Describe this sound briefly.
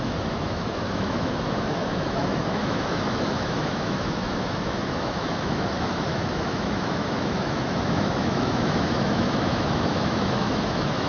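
Ocean surf washing onto the shore.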